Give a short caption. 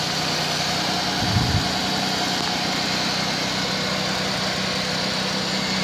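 2005 Chevrolet Impala's V6 engine idling steadily with the hood open.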